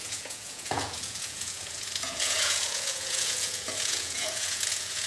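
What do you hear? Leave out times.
Slotted steel spoon stirring and scraping basmati rice with mint in a non-stick pan on a gas flame, with light sizzling in the oil.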